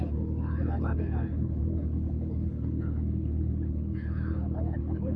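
Kawasaki ZX-6R's inline-four engine idling steadily at a low, even note, with no revving.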